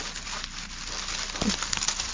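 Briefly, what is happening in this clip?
Dry grass stalks and dead leaves rustling and crackling as a hand pushes through them and grips a leafy wild plant to pick it, with a few louder crackles scattered through.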